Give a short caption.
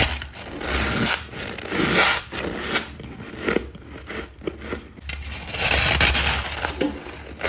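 Thick freezer frost being scraped and crunched: many irregular crisp crunches.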